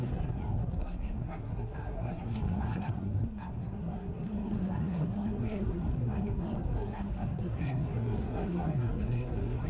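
Ford Focus RS's turbocharged engine pulling steadily at high revs under full throttle, heard from inside the cabin.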